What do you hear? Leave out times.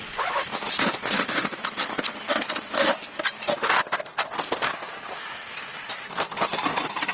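Camping gear being handled and set down.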